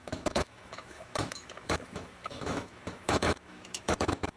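Hammer striking a steel punch set against the old wheel bearing race on the back of a Classic Mini Moke front drum hub, driving the race and its dust shield out. A series of sharp metallic taps at uneven intervals, some in quick pairs.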